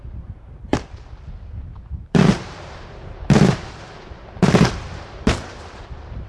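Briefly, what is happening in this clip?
Daytime fireworks display.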